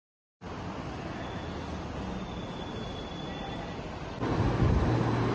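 Steady background noise of a busy covered transit concourse, starting abruptly. About four seconds in, it grows louder with a deeper steady hum.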